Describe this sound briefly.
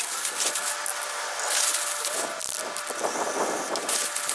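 Thin plastic bag crinkling and rustling in the hands as it is scrunched into a ball, a scatter of small crackles and taps.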